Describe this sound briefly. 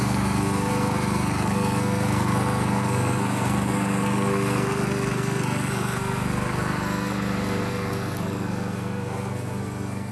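Yardworks self-propelled gas lawnmower engine running steadily while cutting grass, its level swelling and sagging a little as the mower is pushed across the lawn.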